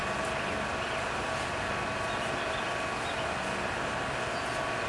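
Electric shop fan running with a steady hum, with faint swishes of a cloth rubbing down a hanging metal part.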